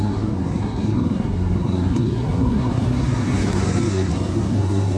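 Street traffic rumbling steadily, with a motorcycle engine running as it passes close by about four seconds in.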